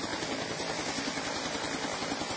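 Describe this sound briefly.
Helicopter running close by: a loud, steady rotor chop with engine tones underneath.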